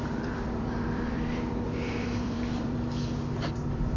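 Steady machinery hum with a constant low tone, and one short knock near the end.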